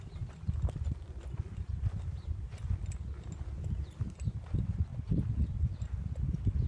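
Gray horse's hooves stepping on hay-strewn dirt: dull, irregular thuds as the horse shifts and turns in place.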